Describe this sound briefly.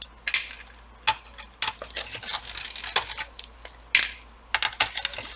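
Scattered, irregular small clicks and taps of a screwdriver and small screws as the four screws holding a laptop's 2.5-inch hard drive are taken out.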